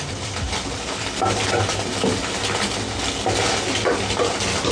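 Scrambled eggs sizzling in oil in a non-stick frying pan while a wooden spatula stirs and scrapes them, with several short scraping strokes over a steady sizzle. The eggs are fully fried.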